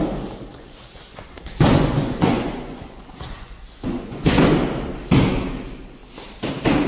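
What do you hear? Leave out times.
Punches landing on hand-held strike pads.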